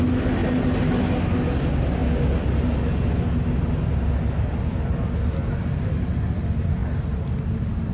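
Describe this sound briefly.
Steady low rumble of motor traffic.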